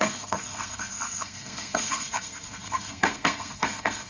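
Chalk writing on a blackboard: sharp taps of the chalk striking the board with scratchy strokes between them. A few taps near the start, then a quick run of taps toward the end.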